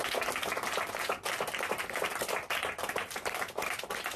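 A group of children applauding, many hands clapping unevenly at once.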